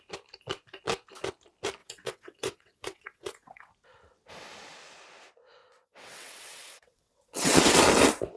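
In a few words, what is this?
eating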